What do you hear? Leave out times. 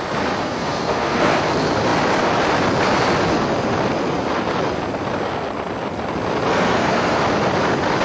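Steady rushing airflow noise on the onboard microphone of an EasyStar FPV model plane in flight. It swells and eases a little as the plane manoeuvres.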